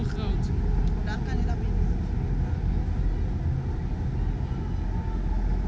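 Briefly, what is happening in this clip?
Steady low rumble of city traffic noise, with people's voices breaking in now and then.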